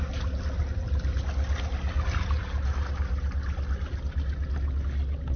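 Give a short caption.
Water trickling and swishing in the wake behind the hulls of a solar-electric catamaran cruising on its electric motors, over a steady low rumble and a faint steady hum. No engine is running.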